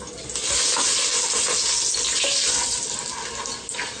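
Ground spices and cumin seeds sizzling in hot mustard oil in a pressure cooker, stirred with a spatula. The sizzle swells about half a second in and dies down near the end.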